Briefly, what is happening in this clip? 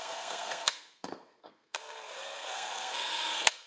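Cordless drill spinning a deburring tool in short bursts, one burst per washer hole, to clean the edge left around the hole; the motor whine rises in pitch as each run starts.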